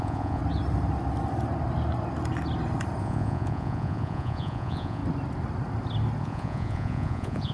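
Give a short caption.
Steady low rumble of street traffic, with faint short high chirps now and then.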